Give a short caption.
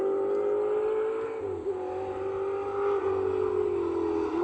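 Holden Torana rally car's engine at full throttle on a tarmac stage, approaching and passing close by. It comes in suddenly and holds a high steady note broken by a few brief dips.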